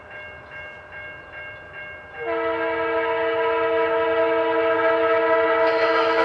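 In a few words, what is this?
train horn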